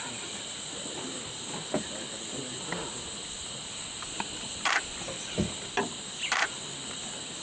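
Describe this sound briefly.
Camera shutters clicking.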